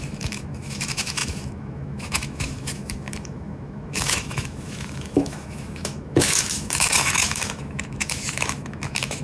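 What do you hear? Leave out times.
Plastic-and-card packaging crinkling and rustling in irregular bursts as a gold rhinestone chain is pulled off its backing card, with scattered sharp clicks and taps from handling small tools.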